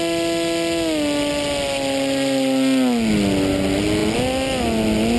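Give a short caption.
Hacker A30L brushless outrunner motor and propeller on a Maxi Swift flying wing, heard from on board.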